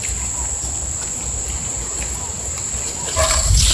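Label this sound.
palm leaves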